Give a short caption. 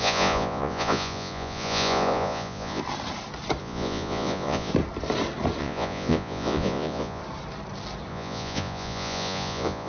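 A yellow perforated car wash sponge, lathered thick with laundry detergent foam, squeezed over and over in rubber-gloved hands: wet squelching and crackling foam coming in uneven waves, with a few sharp pops.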